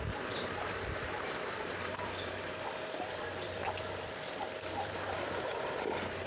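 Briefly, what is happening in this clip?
Birds chirping.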